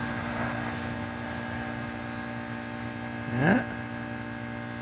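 Steady electrical hum of a 1999 Trane XL1800 R-22 heat pump running in defrost mode, its compressor on while the outdoor fan is stopped. About three and a half seconds in there is one short rising sound, like a brief vocal murmur.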